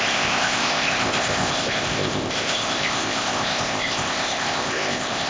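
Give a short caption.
Sandvik tracked mobile screening plant working crushed limestone: a steady, loud, dense clatter of diesel power pack, vibrating screen and stone pouring off its conveyors onto stockpiles.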